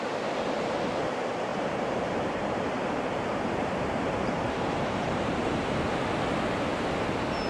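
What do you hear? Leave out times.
Ocean surf breaking and washing up the beach: a steady, unbroken rush of water noise.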